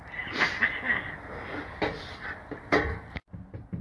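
Knocks and scrapes of work on a camper van roof around a cut-out roof opening, with a sharper knock about three seconds in; the sound drops out briefly just after it.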